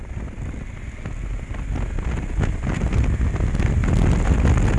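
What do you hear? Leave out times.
Wind rushing over a motorcycle rider's camera microphone at speed, with the bike's engine running underneath.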